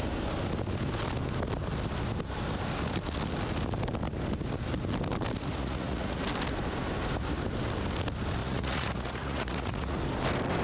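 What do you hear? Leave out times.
Heavy wind rush over the microphone of a moving motorcycle, with the Kawasaki KLR650's single-cylinder engine running steadily under it.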